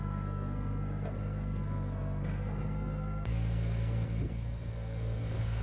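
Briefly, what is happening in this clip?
A vehicle engine running steadily at an even speed, with a few short knocks.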